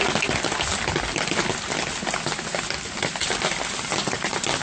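Hand-twisted spice grinder grinding roasted garlic seasoning: a continuous run of quick, dry, irregular clicks, several a second.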